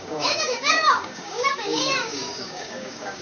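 People talking at once, with high-pitched voices, likely children's, calling out from about half a second to two seconds in over a murmur of adult chatter.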